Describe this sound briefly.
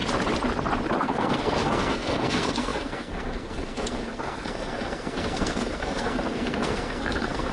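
Mountain bike descending a rough, rocky trail at speed: wind rushing over the microphone, with tyres crunching over loose rocks and the bike rattling and knocking over the bumps.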